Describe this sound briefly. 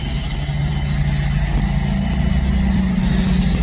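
Fire engines running on the road, a steady engine drone.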